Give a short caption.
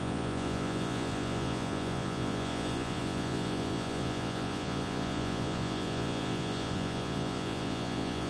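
Airbus ACH135 helicopter's turbine engines and rotor running steadily.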